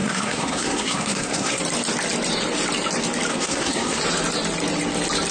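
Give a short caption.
Tabletop cement water fountain running: water pouring from a spout into a small bowl and spilling over its lips in thin streams onto pebbles, a steady trickling and splashing dotted with small drips.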